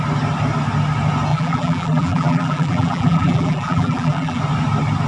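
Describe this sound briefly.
Steady low mechanical hum, even throughout, with a faint high steady tone over it.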